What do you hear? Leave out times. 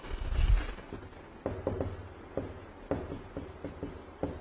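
Handwriting: irregular light taps and short scratches of a writing tip on the writing surface.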